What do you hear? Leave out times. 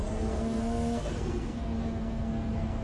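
Nissan Skyline R33's built RB25DET turbocharged straight-six pulling steadily, heard from inside the cabin.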